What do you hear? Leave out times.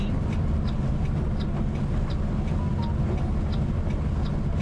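Mercedes-Benz Atego truck's diesel engine running steadily at cruising speed, heard from inside the cab as a continuous low drone mixed with tyre and road noise.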